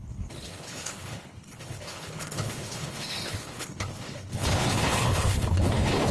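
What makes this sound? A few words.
popcorn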